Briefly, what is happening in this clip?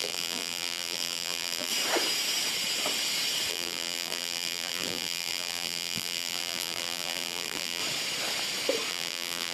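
Asian elephants moving through forest undergrowth, with scattered faint crackles and snaps of leaf litter and twigs under their feet, over a steady high hiss.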